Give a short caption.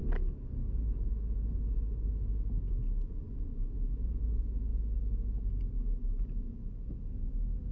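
Toyota 86's flat-four engine and road rumble heard inside the cabin while driving. The engine note rises several times as the car accelerates, with a few sharp clicks.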